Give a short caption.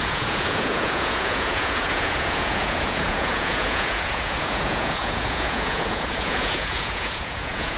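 Small waves breaking and washing up a shingle beach.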